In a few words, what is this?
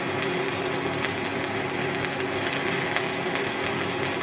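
MIG welder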